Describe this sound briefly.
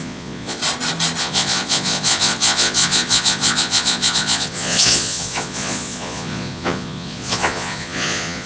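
Sharpie felt-tip marker being rubbed back and forth on paper to colour in.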